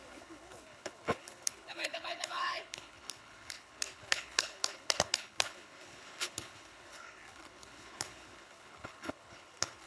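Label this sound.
volleyball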